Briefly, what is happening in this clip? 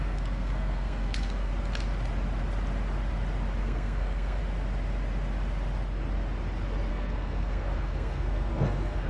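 Steady drone of workshop machinery, a low hum under a broad hiss, with a few brief clicks as brake-line parts and their plastic bag are handled.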